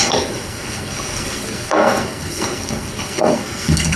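Whole canned tomatoes and their juice tipped from a can into a glass bowl: a few separate wet plops and knocks, the loudest about two seconds in.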